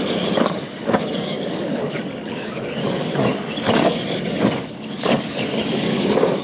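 Radio-controlled monster trucks racing over dirt jumps: electric motors and gears whining, tyres churning dirt, with several sharp knocks of the trucks landing off the ramps.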